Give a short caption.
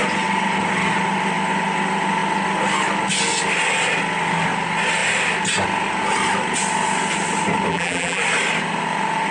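CNC milling machine cutting with a 4 mm end mill: a steady spindle whine under the noise of the cut.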